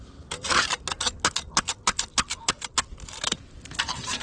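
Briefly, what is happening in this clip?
A metal scraper scraping flaking paint and crumbling render off the top of a cement wall, in quick repeated gritty strokes with short pauses between runs. The render comes away easily because it has gone to sand underneath.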